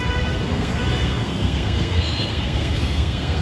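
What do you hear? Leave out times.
City street traffic rumbling steadily, with vehicle horns honking again and again, several long steady honks overlapping.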